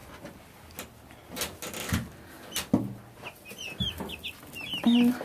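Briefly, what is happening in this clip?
Baby chicks peeping.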